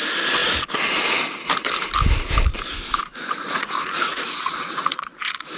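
Spinning reel being wound in, a continuous mechanical whirr with small clicks, as a hooked fish is reeled toward the bank. About two seconds in there is a short low thump from handling.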